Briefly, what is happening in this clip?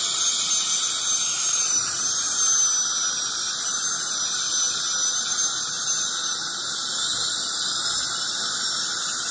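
High-speed dental handpiece running steadily as it cuts a molar down for a zirconia crown: a thin, high whine that wavers in pitch over a steady hiss.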